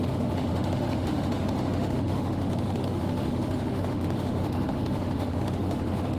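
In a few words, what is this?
car engine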